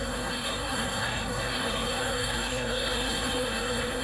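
Bandsaw running with its narrow blade cutting through a wooden board: a steady motor hum under the continuous rasp of the cut.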